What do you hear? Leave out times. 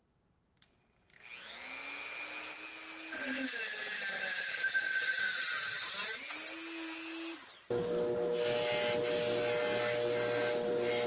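Dremel rotary tool spinning up with a rising whine.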